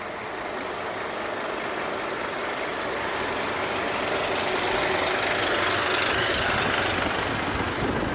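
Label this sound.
fire engine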